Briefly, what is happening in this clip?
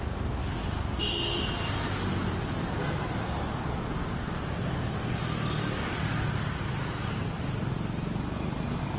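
Steady street traffic: a continuous rumble of passing motor vehicles, with a couple of brief high tones.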